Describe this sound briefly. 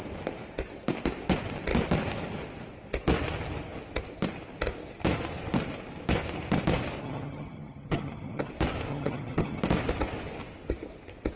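Fireworks display.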